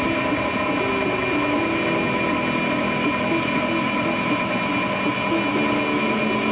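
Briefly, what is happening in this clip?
An Evacuator automatic controlled-descent device whirring steadily with a gear-like whine as its cable reel pays out. It is lowering a 254 kg load of three dummies at a controlled speed.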